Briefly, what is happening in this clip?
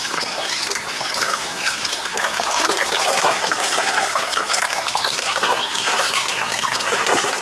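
River water running and trickling steadily.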